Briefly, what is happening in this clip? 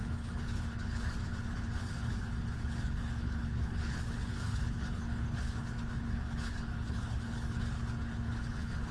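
GEU40 diesel-electric locomotive running steadily at speed, heard from its cab: a constant engine drone with a steady hum over the low rumble of the train on the rails.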